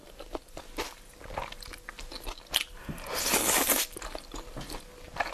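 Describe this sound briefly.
Close-miked eating of saucy noodles.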